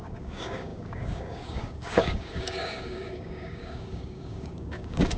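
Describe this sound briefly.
Stunt scooter wheels rolling on a hard court, a steady low rumble, with sharp clacks and knocks of the scooter and the rider's feet scattered through as flatland tricks are done.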